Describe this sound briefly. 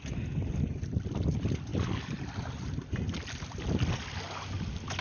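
Small boat running under engine power, a steady low drone, with wind buffeting the microphone and scattered knocks.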